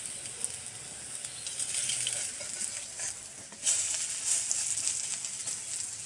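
Pumpkin-flower fritters sizzling steadily in hot oil in an iron kadai, with scattered clicks as a metal spatula presses them. About three and a half seconds in there is a sharp crack and rustle of dry firewood sticks being handled.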